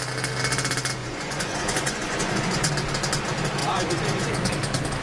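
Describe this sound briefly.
Yamaha RXZ's single-cylinder two-stroke engine with an open exhaust, running loud and being revved.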